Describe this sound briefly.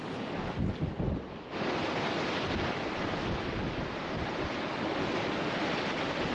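Surf breaking against the foot of the sea cliffs far below, a continuous rush of waves, with wind buffeting the microphone.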